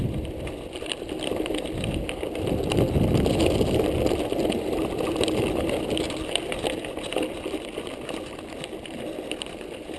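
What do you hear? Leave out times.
Mountain bike rolling down a dry dirt singletrack: steady tyre noise on the trail and rattle of the bike, with scattered clicks and knocks from rocks and the drivetrain.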